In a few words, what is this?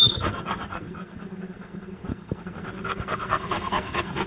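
dog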